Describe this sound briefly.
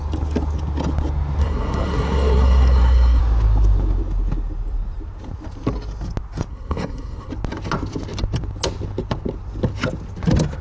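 Hands unfastening a Ford Mondeo's rear tail-light assembly: scattered clicks and taps of plastic fittings and tools.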